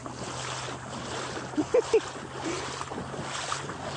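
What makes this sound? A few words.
water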